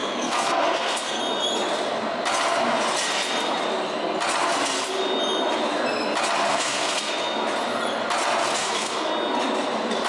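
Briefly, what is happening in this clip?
Steel strip straightening and cutting line running.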